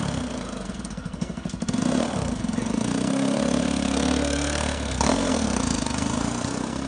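Kawasaki RS200's single-cylinder engine running through an aftermarket MT8 scooter muffler, with an open-pipe exhaust note. It idles with quick, even exhaust pulses, then pulls away as the bike rides off.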